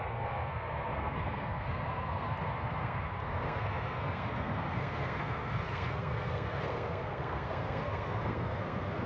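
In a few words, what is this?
jet airliner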